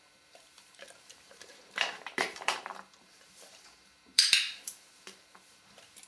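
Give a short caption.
A drawer rattling and clattering as a dog works at it with paw or muzzle, in three short bouts.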